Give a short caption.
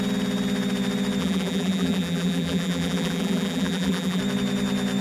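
Electric motors and propellers of a Pixhawk-controlled drone, heard close up from its onboard camera.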